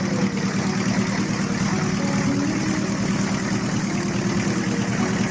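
Small Wallis autogyro's engine running steadily at idle, freshly started by hand-swinging its wooden pusher propeller, with the spinning propeller adding a whirr.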